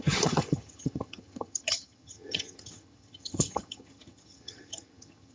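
Gloved hands handling an airsoft hand grenade, looping a rubber band over its trigger guard: scattered rustles and small plastic clicks, with one sharp click a little before the end. A faint steady hum runs underneath.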